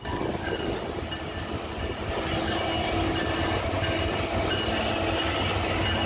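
CN freight train approaching and rolling past behind its diesel locomotive: engine rumble and wheel-on-rail noise growing steadily louder, with thin high steady tones coming and going over it.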